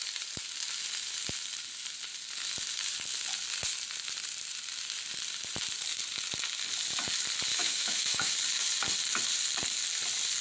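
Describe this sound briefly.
Celery and carrot strips stir-frying in hot oil in a nonstick frying pan: a steady sizzle with frequent clicks and scrapes of a wooden spatula against the pan as the vegetables are tossed.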